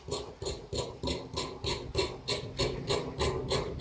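Large tailor's shears cutting through white cloth on a wooden table, in quick, even snips of about four a second.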